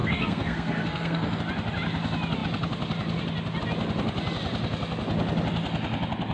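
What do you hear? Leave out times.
Bell UH-1 Huey helicopter running on the ground with its rotors turning: a steady, rapid blade chop over a steady engine hum.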